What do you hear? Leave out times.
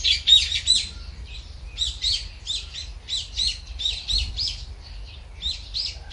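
Small songbirds chirping and calling in quick, repeated bursts of high notes, on and off throughout, some bursts louder and closer than others.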